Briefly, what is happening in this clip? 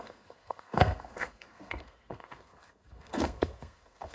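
Footsteps scuffing and crunching on dry rock and gravel.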